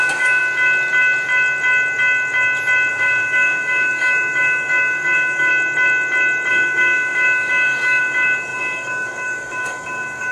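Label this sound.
crossing bell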